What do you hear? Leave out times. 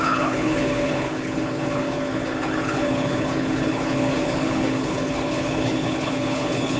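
Metal lathe turning aluminum bar stock, its motor and gearing giving a steady hum of several tones.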